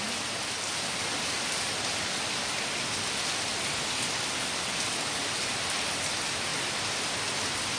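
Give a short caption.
Heavy rain falling steadily on paving and roofs, a dense even hiss.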